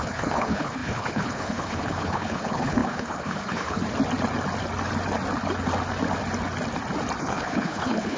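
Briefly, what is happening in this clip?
Small shallow stream running steadily, water spilling over a low step of rocks and splashing into a shallow pool.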